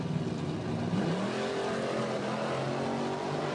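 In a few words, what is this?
race car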